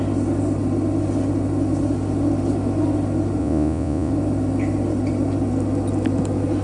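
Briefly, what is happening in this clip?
Room tone of a large hall: a steady low electrical hum under the faint rustle of a crowd of young children, with a few small clicks.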